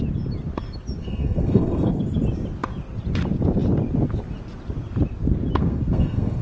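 Tennis balls struck by rackets and bouncing on a hard court during a rally, sharp pops every second or two, over a steady low rumbling noise.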